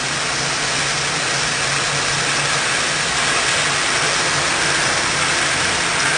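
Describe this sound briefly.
Steady rumbling noise of a moving train with a low hum underneath, with no beat or distinct clacks.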